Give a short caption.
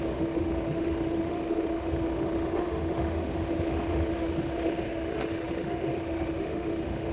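Interior of a metro train pulling slowly into a terminal platform: steady running rumble with one held droning tone from the traction equipment.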